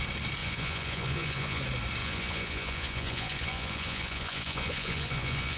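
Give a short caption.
Leaves and twigs of a bush crackling and snapping as a young African elephant browses, its trunk pulling at the branches, with scattered sharp clicks over a low steady hum.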